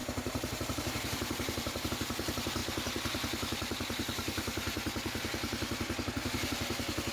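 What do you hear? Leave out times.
An engine-driven homemade circular saw bench ripping a trembesi (rain tree) log lengthwise. The engine runs steadily under load beneath the hiss of the blade cutting through the wood.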